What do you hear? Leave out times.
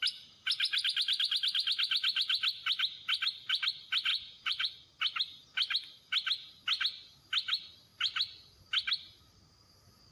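A caged male nok dok taeng decoy bird singing.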